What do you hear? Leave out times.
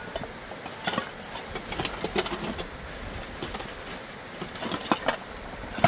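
Metal pots, cups and lids being handled.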